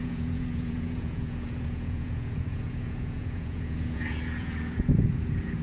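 Outdoor air-conditioner units running in cooling mode: a steady hum of compressors and condenser fans with several fixed low tones. A brief loud low thump about five seconds in.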